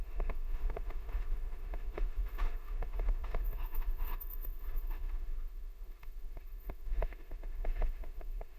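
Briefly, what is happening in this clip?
Mountain bike rattling and knocking irregularly as it bounces over a rough dirt singletrack, with wind buffeting the helmet camera's microphone in a steady low rumble.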